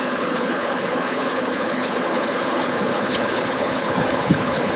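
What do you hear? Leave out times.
Steady mechanical hum with several faint steady tones, typical of lab equipment and air conditioning.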